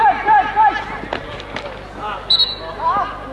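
Field hockey players and onlookers shouting and calling, with a couple of sharp stick-on-ball clicks about a second in and a short, high whistle blast a little after the middle.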